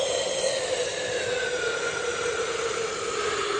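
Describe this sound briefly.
Hot water poured from a metal bottle into a wooden kuksa cup of coffee: a steady pouring stream with a ringing tone that slowly falls in pitch.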